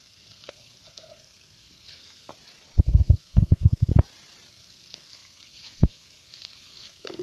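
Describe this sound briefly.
Handling noise from a handheld camera being moved around.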